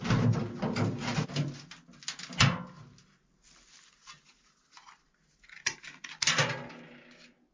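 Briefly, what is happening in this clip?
A galvanized bucket stove being worked by hand with pliers.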